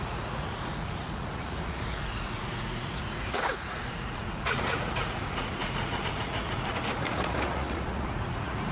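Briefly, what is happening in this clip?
Distant glow-fuel (nitro) engine of a radio-controlled Sbach aerobatic model plane droning in flight under heavy rumble from wind on the microphone.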